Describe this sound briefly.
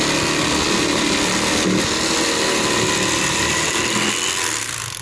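Corded electric fillet knife running, its motor and reciprocating blades buzzing steadily as it cuts along a fish.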